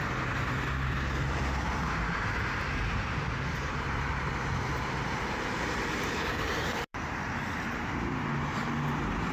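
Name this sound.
traffic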